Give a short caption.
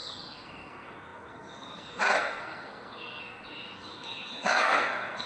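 Evening forest ambience: many birds calling and chirping over a steady background hum of noise.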